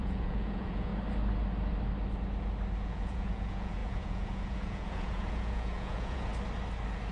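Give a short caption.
Scania R truck's diesel engine running steadily at low revs while the articulated truck is slowly manoeuvred into a tight parking space.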